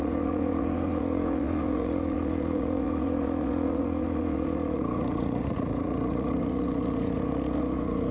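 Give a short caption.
Motorcycle engine running at a steady speed while being ridden on a dirt trail.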